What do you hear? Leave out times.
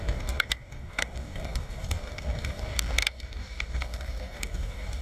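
Riding noise from a bicycle-mounted camera: wind buffeting the microphone with a low rumble, over tyre and road noise and frequent small rattling clicks.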